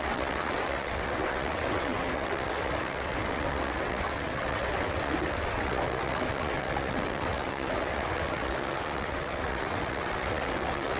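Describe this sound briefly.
Shallow, clear mountain river flowing over a cobble bed: a steady rushing and rippling of water.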